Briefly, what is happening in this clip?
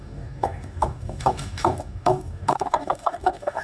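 Boiled potatoes being pounded with a masher in a bowl.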